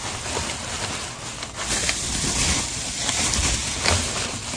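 Bubble wrap and crumpled packing paper rustling and crinkling as they are handled, with small clicks, getting louder about two seconds in.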